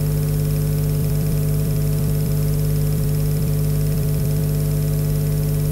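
Steady electrical hum with a low buzz and faint hiss, unchanging throughout; no sound from the fire itself.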